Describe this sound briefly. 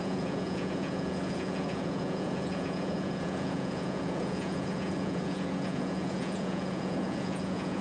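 Inside a 2002 Blue Bird CS transit bus cruising at highway speed: the Cummins ISC inline-six diesel runs at a steady drone over continuous road and tyre noise.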